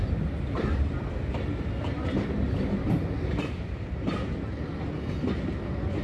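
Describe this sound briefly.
Passenger train coach running along the track, heard from an open door: a steady rumble and rushing wind.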